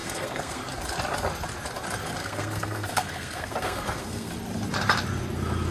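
A motor vehicle's engine running nearby on the street, a steady low hum that grows louder toward the end.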